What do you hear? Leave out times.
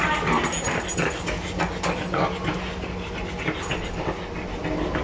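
French bulldog whimpering in a few short, high whines, with scattered clicks over a steady low hum.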